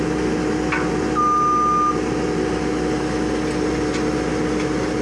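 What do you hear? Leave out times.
New Holland skid steer's diesel engine running steadily under load while its hydraulic 3-foot auger drills into gravelly soil.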